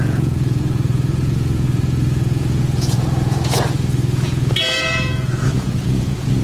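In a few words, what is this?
motorcycle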